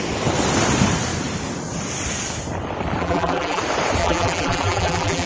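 Sea waves breaking against a concrete seawall and washing over a pebble beach: a steady surf rush that swells and eases twice. Wind rumbles on the microphone underneath.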